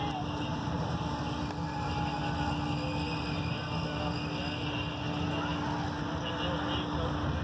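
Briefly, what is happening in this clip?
Steady motor drone of fairground ride machinery, a constant low hum, with people's voices faint in the background.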